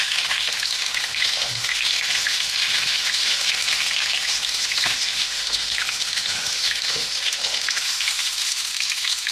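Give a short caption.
Breaded pork chops frying in hot oil in a pan.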